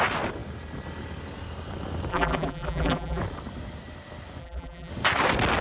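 Wind buffeting a phone microphone on a moving motorcycle, coming in rough gusts about three times over a low, steady rumble of the ride.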